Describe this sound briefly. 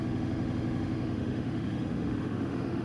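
MAN NL223 city bus's six-cylinder diesel engine running while the bus stands.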